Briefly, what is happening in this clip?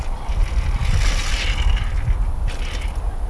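A hand-pushed lawnmower running over grass.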